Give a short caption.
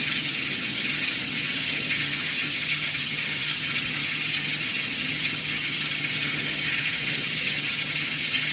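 Heavy rain pouring steadily onto pavement and standing water, a dense, even hiss, heard from indoors through a glass door.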